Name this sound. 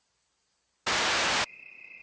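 static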